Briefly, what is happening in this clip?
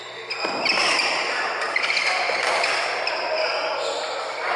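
Badminton doubles rally: racket strings hitting the shuttlecock in sharp, irregular clicks, with short high squeaks of shoes on the court mat.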